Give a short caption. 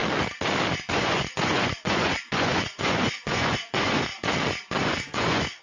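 Abrasive grinding wheel sharpening the teeth of a sawmill band-saw blade.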